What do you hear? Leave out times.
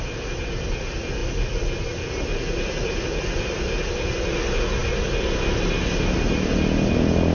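Street traffic heard from a moving bicycle: a steady low wind rumble on the microphone under passing road traffic.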